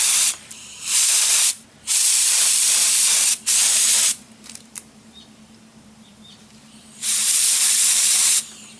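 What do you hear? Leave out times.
HVLP gravity-feed spray gun atomizing paint, a loud hiss of air and paint.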